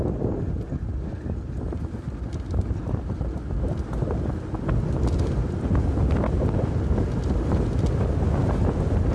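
Wind rushing over the microphone of an electric scooter accelerating at speed, with a low rumble and no audible motor whine. It grows louder about five and a half seconds in as the speed climbs.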